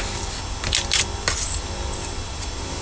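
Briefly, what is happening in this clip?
A sheet of paper being pressed and scraped with a wooden stick on the workbench: irregular soft scratches, rustles and light clicks.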